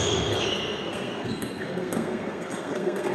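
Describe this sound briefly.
Table tennis balls ticking off tables and bats in a rally, with more ball ticks from nearby tables, over a background murmur of voices in a large, echoing sports hall.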